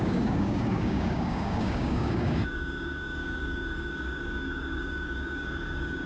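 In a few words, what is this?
jet engine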